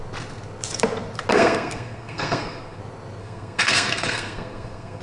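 A few short, separate knocks and clatters of things being handled and moved, the loudest about one and a half seconds in, then a brief voice sound just before the end.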